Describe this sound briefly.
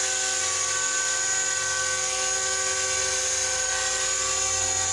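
T-Rex 450 electric RC helicopter in an Agusta 109 scale body hovering and flying low: a steady whine from its brushless motor and gears over the whirr of the main rotor, holding a nearly constant pitch.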